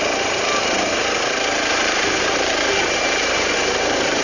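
Air ambulance helicopter lifting off and hovering low, its rotor and turbine noise running steadily with a thin high whine over it.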